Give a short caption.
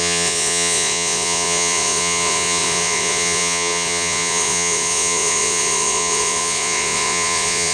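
Ingredients being poured and splashed into a stainless steel mixing bowl, with irregular clinks of metal utensils.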